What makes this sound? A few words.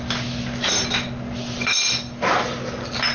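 tools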